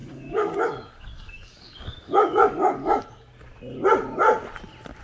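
A dog barking in three bouts: a bark or two about half a second in, a quick run of four barks around the middle, and two more near the end.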